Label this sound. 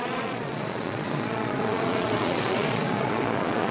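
drone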